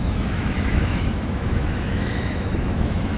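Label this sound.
train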